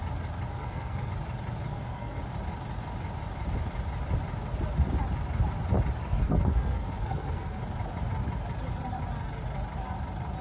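A vehicle's engine running with road noise as it drives slowly along a paved road, a steady low rumble, with a few short knocks about five to seven seconds in.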